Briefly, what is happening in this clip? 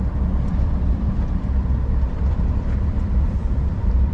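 Scania R440 truck's diesel engine running steadily under way, with road noise, heard from inside the cab as a constant low drone.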